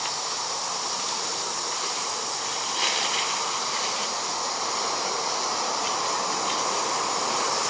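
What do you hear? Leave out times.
Steady high-pitched drone of forest insects.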